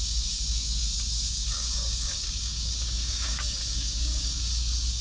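Steady high-pitched chorus of kuliglig, cicadas, with a low rumble underneath and a single faint click a little past halfway.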